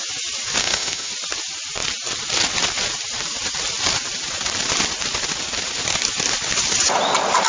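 Rustling and crinkling of nylon tent fabric as the tent door is handled and rolled back, with scattered soft knocks. Near the end come a few sharp clicks as gear is handled inside the tent.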